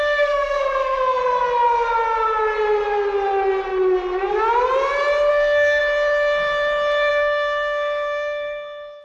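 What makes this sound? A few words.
siren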